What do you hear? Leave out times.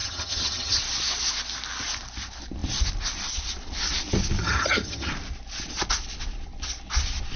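Hands handling and opening product packaging.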